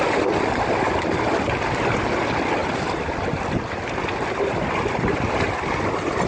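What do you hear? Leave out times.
Small waves washing and splashing against the breakwater rocks, a steady rushing of water, with some wind on the microphone.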